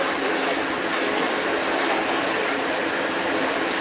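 Steady background din of a busy buffet restaurant, with a few faint clicks like dishes or utensils.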